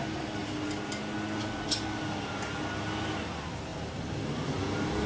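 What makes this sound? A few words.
motor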